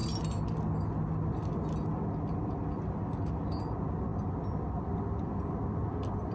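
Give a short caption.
Climbing gear clinking and jingling: metal carabiners and cams knocking together on a harness as the climber moves, in irregular clicks over a steady low hum.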